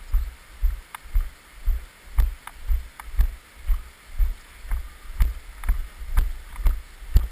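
Footsteps of a hiker walking on a snow-covered road: regular low thumps about two a second, each with a light click.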